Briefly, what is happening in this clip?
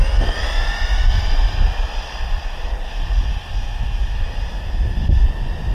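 Wind rumbling on the microphone.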